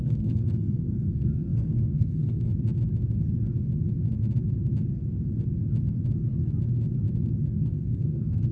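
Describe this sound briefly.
Cabin noise of a Boeing 777-300ER in its climb after takeoff: a steady low roar from its GE90 engines and the airflow, heard from inside the cabin over the wing.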